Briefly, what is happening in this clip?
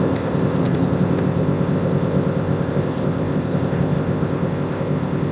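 Steady drone of an airliner heard inside the passenger cabin: engine and air-system noise.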